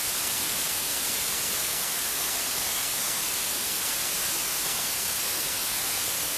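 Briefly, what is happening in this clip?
Loud, steady static hiss, brightest in the treble, with no speech or other sound in it: the noise of a corrupted recording.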